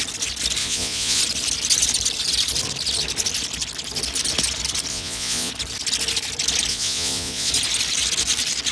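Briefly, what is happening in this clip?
Many bats chittering and squeaking together: a dense, steady mass of high-pitched chatter and fine ticks that never pauses.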